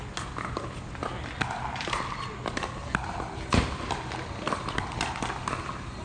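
Pickleball rally: repeated sharp pops of paddles striking a plastic pickleball at irregular intervals, the loudest hit about three and a half seconds in, with shoes moving on the hard court.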